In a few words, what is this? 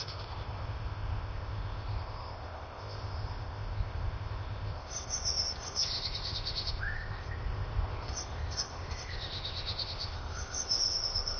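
bird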